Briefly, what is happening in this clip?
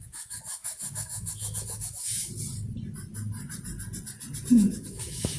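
Coloured pencil rubbing on paper in quick, rhythmic back-and-forth shading strokes, with short pauses between runs.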